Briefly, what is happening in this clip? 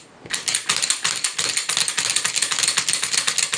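Springfield XD-S pistol's slide worked back and forth in quick short strokes on its freshly lubricated rails.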